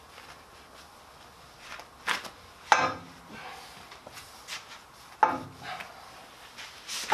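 A few scattered knocks and clunks of things being handled and set down on a jointer while it is wiped down, the strongest a little past a third of the way in and another about three-quarters through, over faint room tone.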